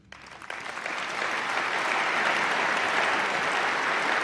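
Large audience applauding: the clapping starts just after the beginning, builds over the first second or so, then holds as steady applause.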